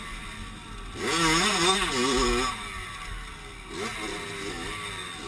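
Dirt bike engine revving up and down as the rider works the throttle through tight turns, loudest and highest about one and a half to two and a half seconds in.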